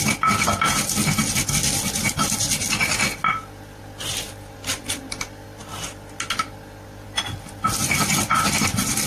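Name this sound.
mortar and pestle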